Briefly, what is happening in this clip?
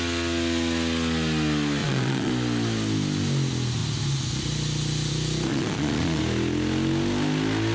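KTM 450 SMR's single-cylinder engine, breathing through a DVR dual titanium exhaust, running on a dyno.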